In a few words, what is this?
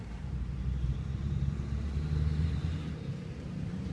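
traffic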